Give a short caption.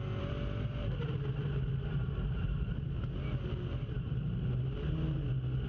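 Dirt-track race car's engine heard from inside the cockpit at racing speed.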